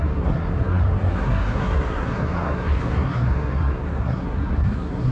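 Car engine and road noise of street traffic: a steady low rumble with a swell about one and a half to two and a half seconds in, as of a car passing.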